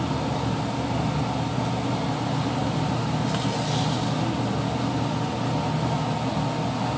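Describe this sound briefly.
A steady low background hum.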